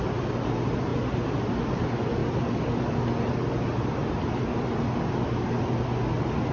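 Steady low hum with an even rush of air from a Taiwan High Speed Rail train standing at an underground platform, idling while it waits to depart.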